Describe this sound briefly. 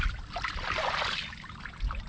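Wet mud and shallow water being worked by hand, sloshing and trickling in uneven surges with small wet clicks.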